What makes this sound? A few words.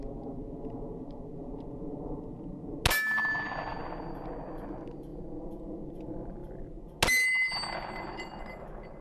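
pistol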